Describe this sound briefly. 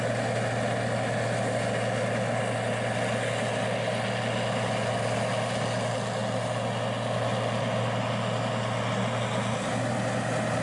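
Gleaner R60 combine's diesel engine running at a steady, unchanging speed, with a constant low hum under it.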